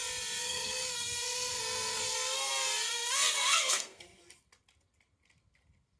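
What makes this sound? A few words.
drone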